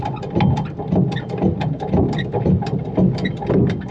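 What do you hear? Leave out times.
Hand-pumped hydraulic body ram (porta-power) pushing out crushed sheet metal inside a car's trunk, a dense run of irregular clicks and knocks from the pump and the loaded panel as the dent is jacked straight.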